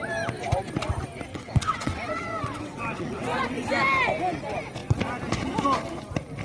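High-pitched shouts and calls from players and onlookers during an outdoor futsal game, with sharp knocks of the ball being kicked and footfalls on the concrete court. The shouting is thickest in the first half.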